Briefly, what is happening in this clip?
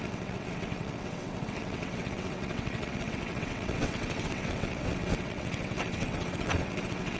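Chainsaw running steadily. Sharp knocks sound over it.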